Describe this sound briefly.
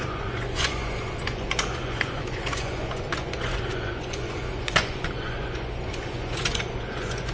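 Scattered light clicks and taps of plastic and metal as a motherboard is fitted back into an HP G6 laptop's chassis, over a faint steady hum.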